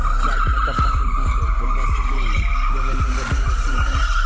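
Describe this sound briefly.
Car tyres squealing in one long, slightly wavering screech as a car spins donuts with its drive wheels spinning and smoking.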